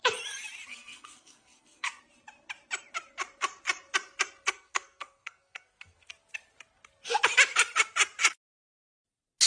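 Giggling laughter: a run of short laughing sounds at about three to four a second, which crowds into a quicker burst of laughter before stopping.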